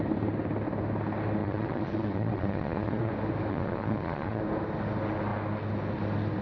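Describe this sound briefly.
Steady rotor and turbine noise of South African Air Force Denel Rooivalk and Atlas Oryx helicopters flying in formation, with a constant low hum under the rushing sound.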